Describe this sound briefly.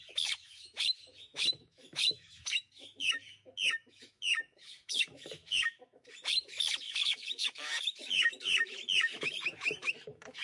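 Javan myna calling.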